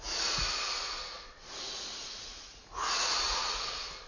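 Deep, audible breathing in a slow even rhythm: long breaths in and out, each about a second and a half, making two full breath cycles. This is the deep-breathing phase of a breath-hold exercise.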